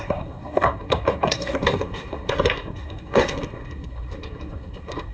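Small clicks and rattles of a circuit card and cable plugs being handled and connected, with one sharper click about three seconds in; quieter after that.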